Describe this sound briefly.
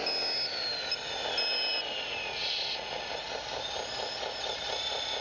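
Radio-controlled heavy-machine model running, its motor whine rising and falling in pitch as it speeds up and slows.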